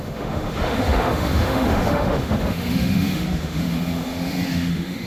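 Small quad-bike (ATV) engines running on a dirt track, with a rushing noise about a second in, then a steady engine hum as a quad passes close by.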